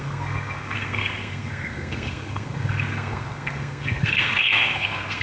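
Budgerigars chattering softly in short bursts of warbles and chirps, with a louder flurry about four and a half seconds in, over a low steady hum.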